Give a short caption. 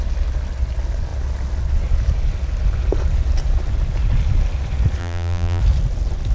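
Chicken pieces frying in masala gravy in a clay pot: a steady sizzle, with a few sharp clicks of a metal ladle against the pot.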